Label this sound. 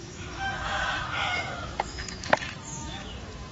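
rooster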